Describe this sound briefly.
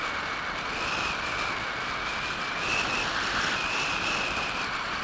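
In-flight noise from a Parkzone Radian RC glider's onboard camera.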